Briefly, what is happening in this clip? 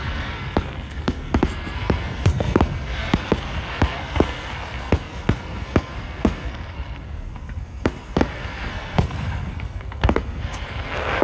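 Aerial firework shells bursting in quick, irregular succession.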